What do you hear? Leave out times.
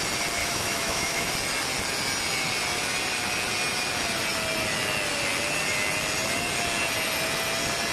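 Glomatek pneumatic circular saw with a diamond blade cutting granite.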